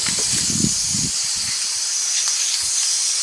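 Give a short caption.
Cookware over a wood fire hissing steadily: a pressure cooker and a wok of frying vegetables.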